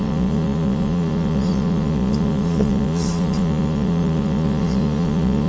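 Steady electrical hum with a ladder of evenly spaced overtones on a web-conference audio line. It is line noise from a participant's connection.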